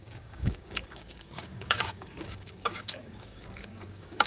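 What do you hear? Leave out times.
Metal spoon scraping and clinking against a plate, again and again at an uneven pace, as the last grains of fried rice are gathered up from a nearly empty plate.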